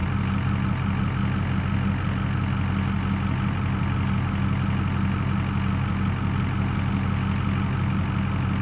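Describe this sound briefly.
Pickup truck engine idling steadily.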